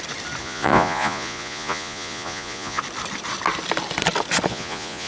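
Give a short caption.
Aerosol whipped-cream can spraying cream from its nozzle.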